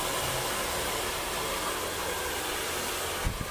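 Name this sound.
hair dryer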